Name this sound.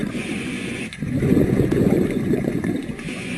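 underwater water noise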